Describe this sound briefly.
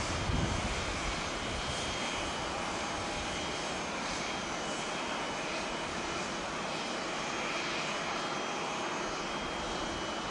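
Jet airliner engines running: a steady noise with a faint high whine.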